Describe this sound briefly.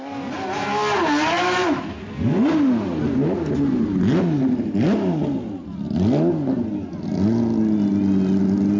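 Porsche 911 race car's flat-six engine accelerating hard up a hillclimb course, its pitch climbing through each gear and dropping at the shifts.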